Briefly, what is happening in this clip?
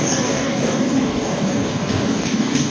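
Yellow NS double-deck electric passenger train running past along the platform.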